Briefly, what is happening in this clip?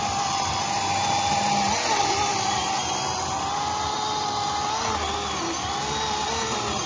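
Small chainsaw cutting through a driftwood log with a steady, high motor whine whose pitch wavers as it cuts.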